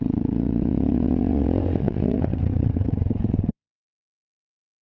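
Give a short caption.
Small single-cylinder dirt bike engine running close by, revving up and easing off several times.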